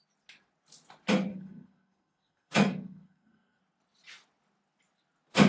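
Hammer blows on the steel parts of a Fordson Major tractor's clutch pedal assembly, knocking a part out against a socket held behind it: three heavy strikes, spaced unevenly, with a few lighter knocks between.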